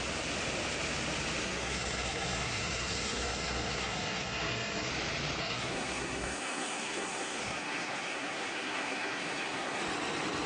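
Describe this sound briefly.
Steady rushing and splashing of water in a polar bear's pool, churned up as the bear swims and dives.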